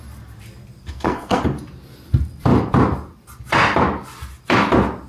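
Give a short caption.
Hardwood flooring being fastened: repeated sharp knocks of a mallet striking a pneumatic flooring stapler and the floorboards, each blow on the stapler driving a staple into the board's tongue.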